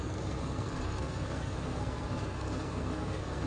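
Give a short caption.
Kubota PRO688Q combine harvester's diesel engine running steadily.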